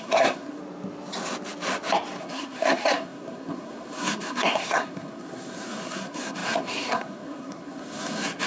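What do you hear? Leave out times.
Kitchen knife slicing eggplant into sticks on a wooden cutting board: irregular knocks of the blade through the flesh onto the board, some in quick pairs, over a faint steady hum.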